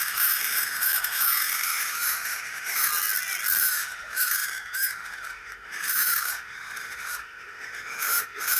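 Panicked crowd screaming and shouting, many high voices overlapping, in archival newsreel audio played back through a small device speaker.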